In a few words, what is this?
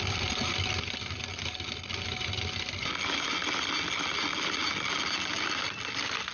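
whisk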